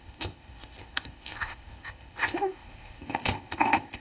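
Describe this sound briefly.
Clear, clicky jelly slime pressed with a finger in a plastic cup, giving scattered sharp clicks and pops as small air pockets burst.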